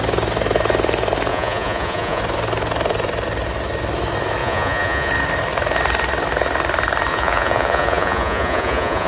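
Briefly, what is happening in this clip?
Helicopter flying low overhead, its rotor and turbine engine making a steady loud rumble.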